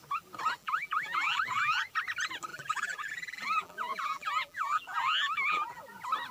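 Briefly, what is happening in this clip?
A flock of small birds chattering.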